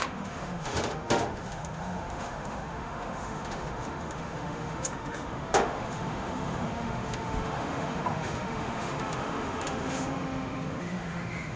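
Metal scoop scraping and knocking against the metal canister while es puter is scooped out, giving a few sharp clicks, the loudest about five seconds in, over a steady background hum.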